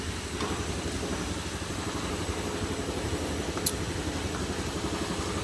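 Steady low rumble of a gas stove burner under a nonstick pan of fish simmering in a reducing sauce, with a few light clicks of a plastic spatula against the pan.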